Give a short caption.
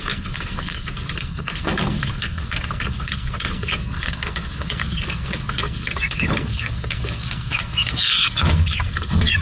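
A flock of Jumbo Cornish Cross broiler chickens, about six weeks old, clucking and peeping in many short scattered calls over a low, steady hum.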